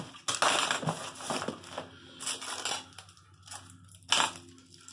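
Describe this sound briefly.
Packing tape being pulled off a roll and pressed onto a cardboard box, in a series of irregular rips, with cardboard scraping and crinkling between them.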